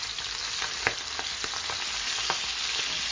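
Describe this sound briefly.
Salmon steaks shallow-frying in olive oil in a skillet over medium heat: a steady loud sizzle with a few short clicks scattered through.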